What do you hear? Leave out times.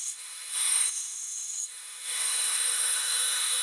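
Dremel rotary tool running at high speed with a steady whine, grinding the plastic mounting ears off a small piezo speaker housing.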